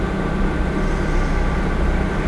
Trieste Centrale, main station - early morning hall ambience
early morning ambience in the great hall, at Trieste main station
(SD702, DPA4060)